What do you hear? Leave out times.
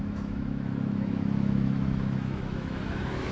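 Street traffic passing close by.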